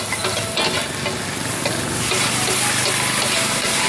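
Egg and lentil mixture frying on a large flat iron griddle, a steady sizzle with quick, irregular clicks of a metal spatula chopping and scraping on the griddle.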